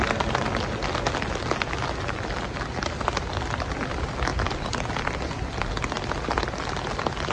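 Heavy rain falling on umbrellas and the ground: a steady hiss dotted with many small, sharp drop taps.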